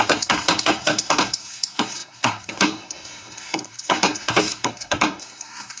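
Thick tomato-and-red-chilli chutney cooking down on high heat in a non-stick pan, sputtering in a rapid, irregular run of sharp pops as it is stirred. The pops thin out in the middle and pick up again about three and a half seconds in.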